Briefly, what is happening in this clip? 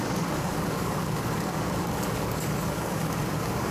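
Steady rushing and sizzling noise from a tabletop gas grill cooking meat, with a couple of faint clinks of tableware.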